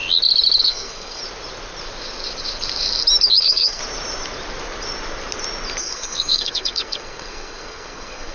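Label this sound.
kestrel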